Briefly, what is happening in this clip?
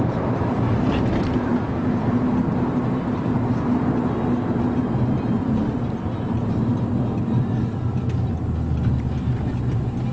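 Audi S3's turbocharged four-cylinder engine and tyre noise heard from inside the cabin while driving. The engine note shifts up and down in pitch a few times as the car speeds up and eases off.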